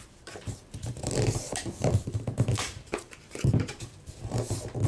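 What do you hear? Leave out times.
Paper being folded over the edges of a chipboard board and pressed down by hand: irregular paper rustles and crinkles, with a few sharp taps of the board on the cutting mat.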